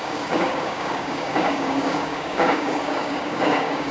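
Commuter train running, heard from inside the car: the wheels clack over rail joints about once a second over a steady low hum and rumble.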